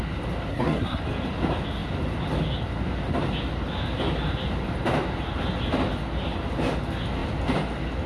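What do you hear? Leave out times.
JR Central 313-series electric train running at speed, heard from the leading car: a steady low rumble with a faint steady whine, and frequent clicks of the wheels over rail joints.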